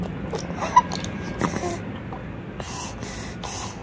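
A baby of about three months mouthing and sucking on her fist, making faint wet mouth clicks and a few short breathy noises.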